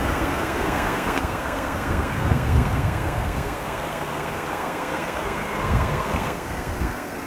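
Wind buffeting a camcorder microphone in uneven low gusts over a steady background hiss.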